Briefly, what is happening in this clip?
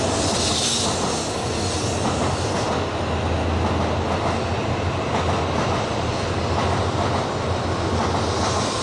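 N700-series Shinkansen train pulling out of the station and running past, a steady rumble with clickety-clack from the wheels.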